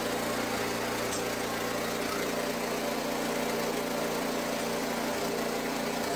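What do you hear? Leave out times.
Snowblower's small gas engine running steadily after a cold start.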